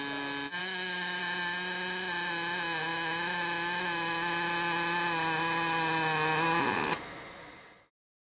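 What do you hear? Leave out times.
A pulsed MIG welding arc on a Migatronic machine buzzing steadily. The audio switches several times between PowerArc Pulse and regular pulse welding, which buzz at different pitches.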